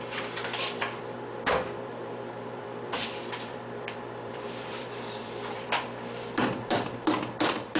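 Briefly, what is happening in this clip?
Knocking on an upturned stainless steel stockpot to shake cooked rice loose into the tub below. A few scattered knocks come first.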